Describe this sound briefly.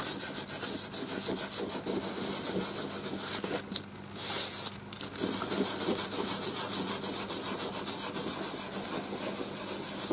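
A wipe scrubbing over paper, blending Gelato water-soluble crayon colour into the background: a faint, continuous rubbing with a few short pauses.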